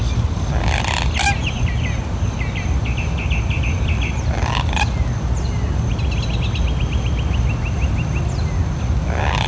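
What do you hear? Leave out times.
Birds calling at a pond.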